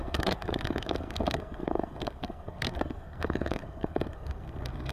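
A truck driving over a rough dirt course, heard from its hood: a dense, irregular clatter of knocks and rattles from the jolting body over a steady low engine rumble.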